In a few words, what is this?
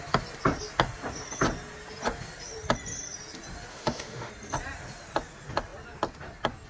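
hand tools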